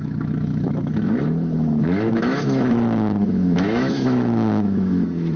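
Car engine revved twice from idle, the exhaust note rising and falling in pitch in two swells before settling back to idle near the end. It is revved like a dubstep wobble.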